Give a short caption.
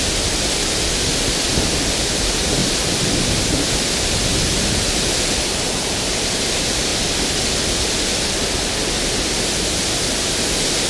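Water pouring over a concrete dam spillway, a steady loud rush of falling water, with wind rumbling on the microphone.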